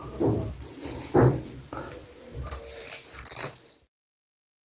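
Kitchen scissors snipping the fins off small scaled rotan (Amur sleeper) fish: a handful of faint crisp cuts a second or so apart, the loudest about one and a half seconds in and near the end.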